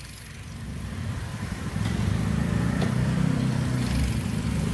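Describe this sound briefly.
Honda Brio's 1.2-litre four-cylinder i-VTEC engine idling steadily.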